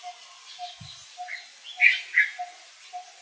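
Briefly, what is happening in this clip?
Birds calling.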